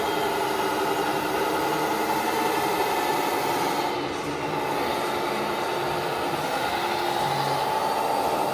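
Several radio-controlled model construction machines running at once: a mix of motor and gearbox whines whose pitch slides slowly up and down.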